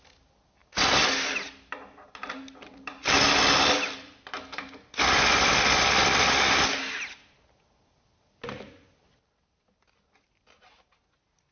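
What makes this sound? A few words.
impact driver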